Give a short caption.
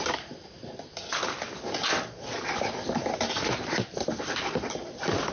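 Irregular rustling and crackling of leaves and twigs in forest undergrowth.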